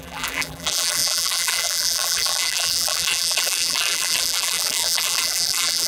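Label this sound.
chain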